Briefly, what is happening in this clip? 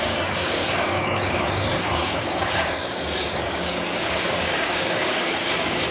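Motorbike-wash pressure washer spraying a styrofoam hydroponic board.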